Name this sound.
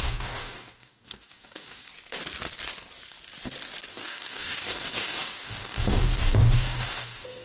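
packaging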